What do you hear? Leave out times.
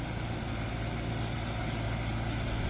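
Kubota MU5502 4WD tractor's diesel engine running steadily under load as it drives a rotary tiller through wet paddy mud, growing louder as it comes closer.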